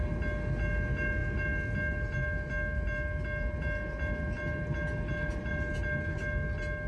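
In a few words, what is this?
passenger train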